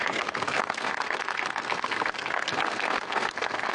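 Crowd applauding: many people clapping in a dense, steady patter.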